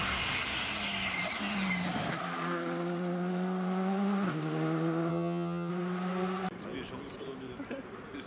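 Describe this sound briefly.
Rally cars driven flat out on a tarmac stage. The engine note climbs hard and drops back at each gear change, over and over, and the sound jumps a few times as one pass gives way to another.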